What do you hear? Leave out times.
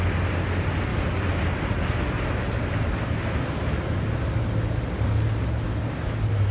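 Motorboat under way: the engine hums steadily, with water rushing along the hull and wind buffeting the microphone.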